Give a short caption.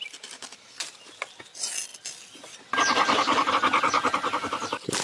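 Rustling, scraping and snapping of dry palm-fibre sheaths being cut and handled: a string of short sharp noises.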